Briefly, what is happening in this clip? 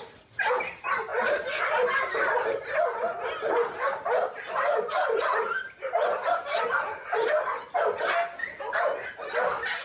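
Several pit bull-type dogs in a kennel barking, yipping and whining in short, high calls almost without pause, eager to be fed.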